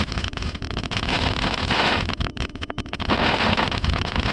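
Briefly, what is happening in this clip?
Onboard audio from a small electric RC plane.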